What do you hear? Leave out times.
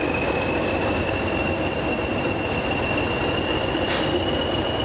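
A pair of English Electric Class 20 diesel locomotives, with their eight-cylinder English Electric engines, running hard while hauling a train.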